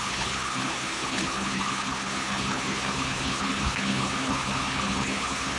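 Steady electrical mains hum with hiss, picked up through a BM800 condenser microphone and V8 sound card rig, with one faint knock about four seconds in.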